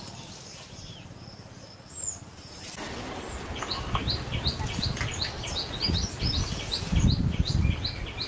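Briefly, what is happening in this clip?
Onions and ginger being crushed on a sil-pata, a flat grinding stone worked with a stone roller.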